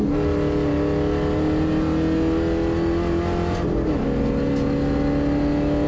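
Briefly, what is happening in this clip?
Holden Commodore V8 Supercar replica's engine pulling hard under acceleration, heard from inside the cabin.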